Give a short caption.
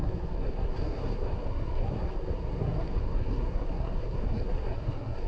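Steady engine drone and road noise heard from inside the cab of a 2004 International truck cruising at an even speed.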